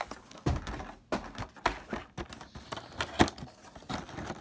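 Irregular clicks and knocks of small plastic Breyer model horses being handled and set down together on a table, mixed with handling noise from the moving phone.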